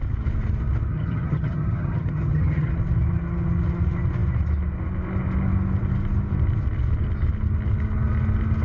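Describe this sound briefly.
Peugeot 206 XS rally car's engine running hard at high revs, heard from inside the cabin, its pitch dropping and climbing again several times as the driver shifts gears and lifts off. Under it is a steady rumble of tyres on a gravel road.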